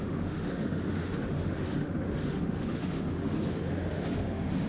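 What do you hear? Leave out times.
Rice combine harvester's engine running with a steady low drone.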